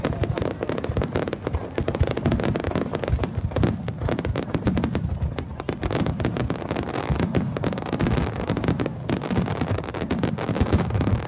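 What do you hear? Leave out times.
Fireworks display: a rapid barrage of aerial shells bursting, with many bangs and crackles piling over one another with no break.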